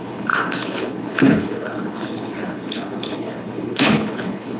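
Objects being handled: a small click about half a second in, then two sharp knocks, about one and a half seconds in and about four seconds in, each ringing briefly, over a low steady hum.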